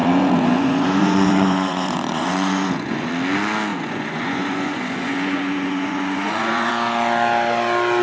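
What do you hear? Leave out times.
DLE-35RA single-cylinder two-stroke gas engine and propeller of a 75-inch Extra 330 LT model aerobatic plane, its pitch swinging up and down again and again as the throttle is worked while the plane hangs nose-up on its propeller.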